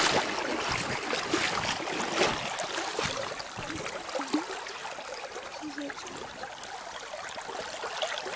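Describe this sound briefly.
Shallow river current trickling and burbling around a wading angler's legs.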